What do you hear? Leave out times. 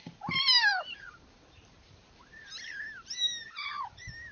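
Kitten meowing over and over.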